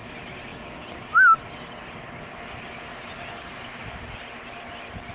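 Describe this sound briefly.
Steady outdoor hiss.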